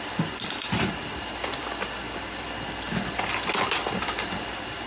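Small plastic fidget toys being handled and reached for: scattered light clicks and soft knocks, with one sharp clack a little before four seconds in.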